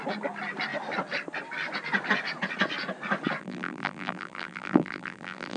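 A flock of ducks calling, many short overlapping calls one after another, with a single sharp knock about five seconds in.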